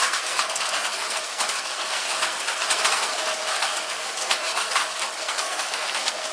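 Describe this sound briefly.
Rain-like patter: a steady hiss made up of many small drops ticking on a surface.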